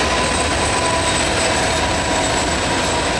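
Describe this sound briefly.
Steel gondola cars of a freight train rolling past, with a steady heavy rumble and the clatter of wheels over the rail.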